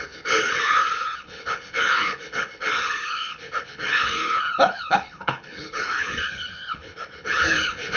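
A man's voice making shrill, wheezing squeals and shrieks, a rapid string of short high-pitched cries that rise and fall, loud and harsh.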